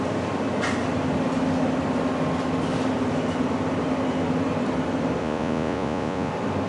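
Steady mechanical hum with a low droning tone, the running-machinery sound of a basement, and a faint click about half a second in.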